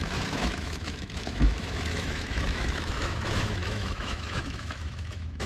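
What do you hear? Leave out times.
Crumpled brown kraft packing paper rustling and crinkling in a cardboard box as hands dig through it, in uneven handfuls with short pauses, with a few dull knocks.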